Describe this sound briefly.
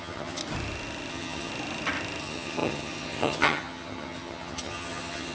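Electric dog clipper buzzing steadily as it is run through a dog's coat, with a few short sharp clicks.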